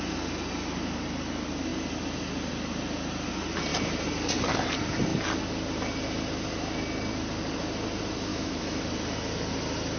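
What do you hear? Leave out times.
Alexander Dennis Enviro200 single-deck bus idling with a steady hum, its engine in limp mode.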